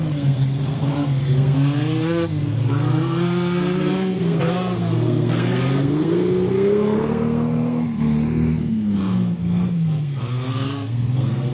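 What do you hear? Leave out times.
Off-road buggy engines revving hard, the pitch climbing and falling again and again.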